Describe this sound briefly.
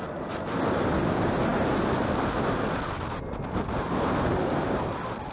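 Wind buffeting a microphone carried by a paraglider in flight: loud, rushing noise that swells and eases in gusts.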